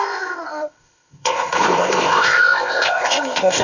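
Cat meowing: a long meow falling in pitch that ends about a second in, then after a short pause a second, rougher meow that also falls.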